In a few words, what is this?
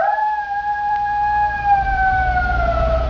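howl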